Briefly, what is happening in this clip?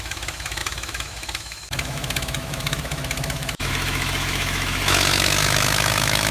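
Tractor engine running, cut together in several pieces.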